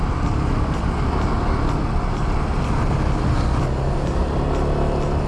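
Small-displacement motorcycle engine running steadily at cruising speed, with wind and road noise rushing over the rider-mounted microphone. The rush eases a little about three and a half seconds in.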